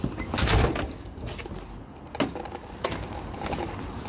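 An exterior door unlatched and pushed open: a latch click, then the loudest clatter just under a second in. A few lighter knocks and clicks follow.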